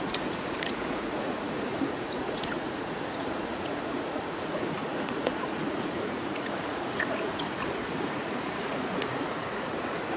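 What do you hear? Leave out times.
Flowing stream water: a steady rushing hiss.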